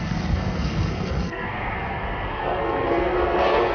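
Low rumble of a train pulling away. It breaks off abruptly, then a train horn sounds in the distance as a held chord of several notes for about a second and a half.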